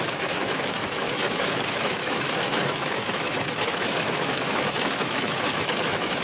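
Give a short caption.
Steady rain falling on a hard surface: an even, dense hiss of many small drops landing, unchanging throughout.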